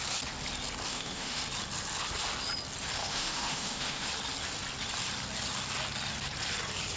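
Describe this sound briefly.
Gloved hand squishing and slapping raw chicken pieces in a wet batter of egg and cornstarch in a metal bowl.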